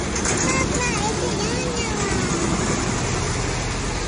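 Engine of a small motor work boat running as it passes close by on a canal, a steady low drone.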